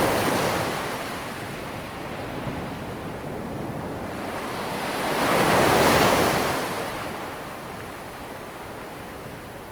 Imowzod, Ponso no Tao - In the beach
sound of the waves, In the beach
Zoom H2n MS +XY
Lanyu Township, Taitung County, Taiwan, 29 October 2014, 17:04